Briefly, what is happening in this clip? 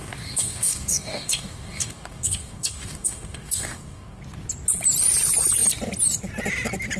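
Long-tailed macaques shifting about in dry leaf litter.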